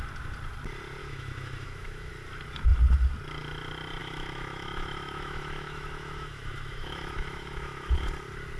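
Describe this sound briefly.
Yamaha TT-R50 mini dirt bike's small single-cylinder four-stroke engine running as the bike rides along, with wind noise on the microphone.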